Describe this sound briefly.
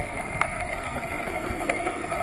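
Underwater ambience picked up by a submerged camera: a steady drone with a few faint clicks and knocks.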